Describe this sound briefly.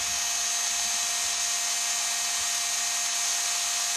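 Electric heat gun running steadily.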